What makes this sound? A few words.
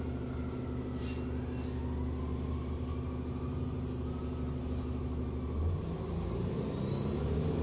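siren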